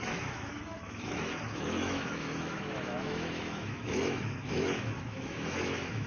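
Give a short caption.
Yamaha Mio Sporty scooter engine, bored up to 160cc with a stock head and stock exhaust, running on its stand and revved up and down repeatedly.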